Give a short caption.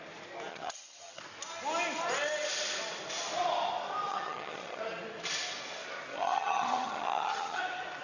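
Indistinct voices and short calls echoing in a large sports hall.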